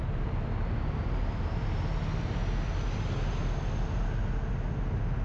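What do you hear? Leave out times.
Steady low rumble of a vehicle in motion, engine and road noise.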